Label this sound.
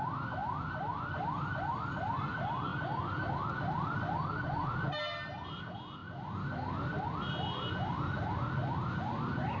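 siren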